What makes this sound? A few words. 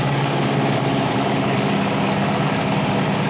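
aircraft engine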